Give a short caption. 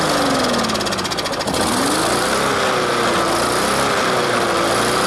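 Briggs & Stratton 3.75 HP lawnmower engine running on straight paint thinner.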